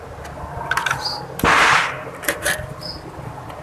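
Steel cable being handled and wound around a motorcycle's kick-start shaft: a few light clicks, then, about one and a half seconds in, one short rasp that fades quickly, followed by two more faint clicks.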